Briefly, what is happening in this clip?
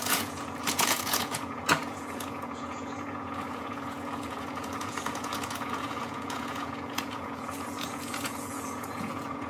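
Plastic bag of shredded cheese crinkling and cheese being shaken into a glass measuring cup.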